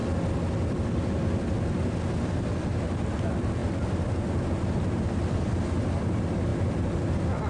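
A fishing boat's engine running steadily at low speed as the boat moves along, with a constant low drone.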